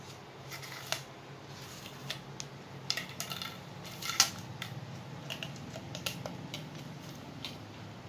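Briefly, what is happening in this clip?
A puppy playing on a tiled floor.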